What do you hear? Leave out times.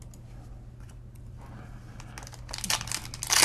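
A foil football-card pack torn open by hand, its wrapper crinkling.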